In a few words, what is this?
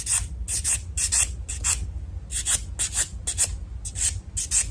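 nail file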